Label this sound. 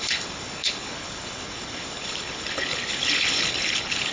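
water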